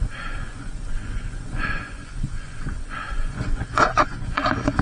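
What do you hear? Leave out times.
A cyclist's heavy, rhythmic breathing over the low rumble of mountain-bike tyres on the trail.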